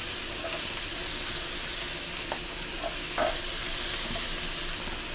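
Diced onions frying in oil in a wok with a steady sizzle. A wooden spatula stirs them, with a few light knocks against the pan about halfway through.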